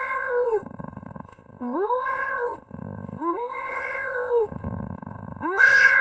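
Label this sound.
kitten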